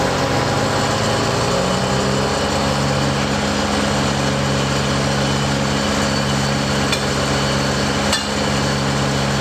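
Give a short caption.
Crane's diesel engine running steadily while it lifts steel piles.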